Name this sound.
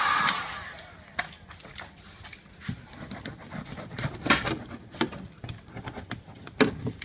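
heat gun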